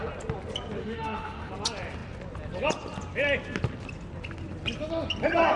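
A football being kicked and bouncing on a hard court surface: several sharp thuds, the clearest about a second apart in the middle, with players shouting between them.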